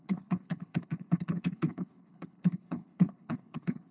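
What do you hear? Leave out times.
Typing on a computer keyboard: quick, irregular key clicks.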